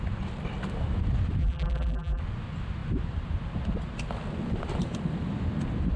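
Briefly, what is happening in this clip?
Wind rumbling on the microphone.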